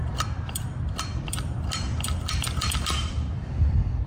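Repaired recoil starter of a 1950s Sears and Roebuck gear-drive chainsaw being worked by its pull handle, giving a string of sharp ratcheting clicks from the pulley and starter dogs. The clicks come quicker and then stop about three seconds in. The dogs are now coming out on every pull.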